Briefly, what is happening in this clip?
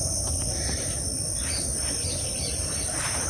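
Steady high-pitched insect drone, two even tones held throughout.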